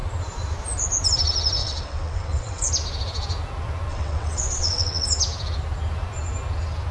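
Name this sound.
bird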